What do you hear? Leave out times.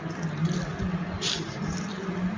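Monosodium glutamate crystals poured onto a bowl of seasoned ground pork, heard as a few short hissing bursts of falling granules, over a steady low hum.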